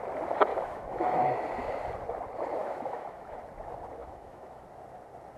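Shallow river water sloshing and gurgling as a wooden-framed landing net is held and moved in the water, with one sharp click a little under half a second in; the sloshing dies down over the last few seconds.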